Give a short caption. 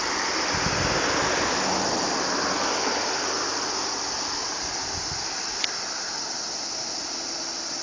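Steady rushing outdoor noise of wind and road traffic.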